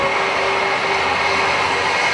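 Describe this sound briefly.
Concorde's jet engines running as the airliner taxis: a steady whine over a hiss.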